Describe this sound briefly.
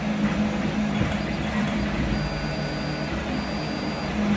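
Home-built CoreXY 3D printer running a print: stepper motors whining in short tones that change pitch as the print head moves, over a steady low hum.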